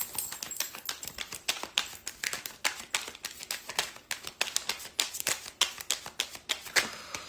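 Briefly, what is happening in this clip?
A deck of tarot cards being shuffled by hand.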